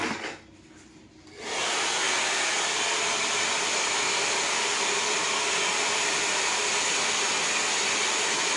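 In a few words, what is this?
hair dryer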